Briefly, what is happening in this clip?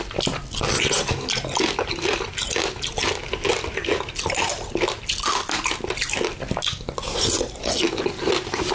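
Strawberry tanghulu being bitten and chewed: the hard sugar-candy shell crunches and crackles in rapid, irregular clicks as the strawberry inside is chewed.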